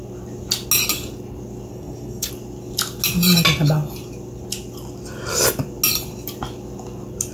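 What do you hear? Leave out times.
Metal spoon and fork clinking and scraping against ceramic plates in short, scattered clicks.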